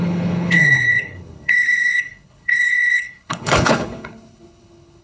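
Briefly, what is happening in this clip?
Microwave oven finishing its cycle.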